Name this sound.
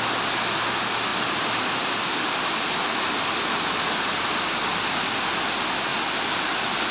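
rain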